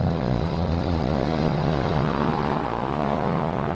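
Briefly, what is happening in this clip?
Cars driving along a brick-paved street, with steady tyre and traffic noise.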